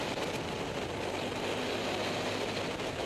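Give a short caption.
ATV (quad bike) riding at speed on a gravel track: the engine running steadily under a dense, even rush of wind and tyre noise.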